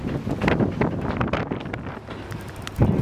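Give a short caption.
Wind buffeting the camera microphone: an irregular rumble that rises and falls in gusts.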